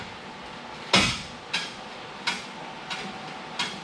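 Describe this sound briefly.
Sharp metallic knocks on a steel exhaust tailpipe as it is forced up into its rubber hanger, about eight blows at uneven spacing, the first few the strongest, each with a short ring.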